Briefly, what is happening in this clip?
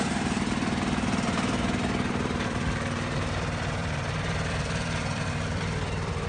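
Mini combine harvester's engine and threshing works running steadily while cutting wheat.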